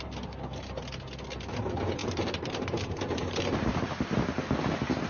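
Large hailstones pelting a vehicle's roof and windscreen, heard from inside the cabin: a dense, rapid clatter of hits that grows louder, with single heavy strikes standing out in the second half.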